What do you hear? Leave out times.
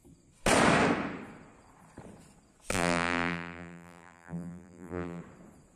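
Diwali firecrackers going off.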